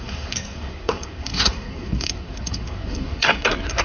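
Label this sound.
ratchet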